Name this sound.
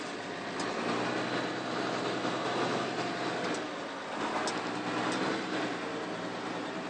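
tractor engine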